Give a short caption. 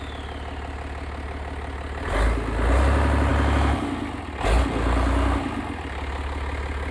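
Iveco N67 six-cylinder marine diesel engine running on a test stand.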